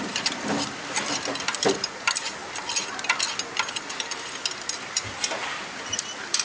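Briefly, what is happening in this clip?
A miniature steam locomotive.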